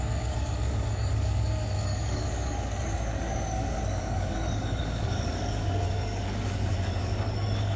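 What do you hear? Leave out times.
Indian Railways WDG-4 and WDG-4G diesel locomotives hauling a goods train past, with a steady low engine drone and high whining tones that slowly fall in pitch as they go by.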